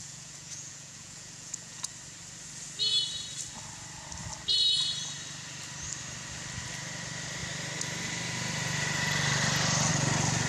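A motor vehicle's engine drone grows steadily louder as it approaches, loudest near the end. Two short high-pitched squeals come about three and five seconds in.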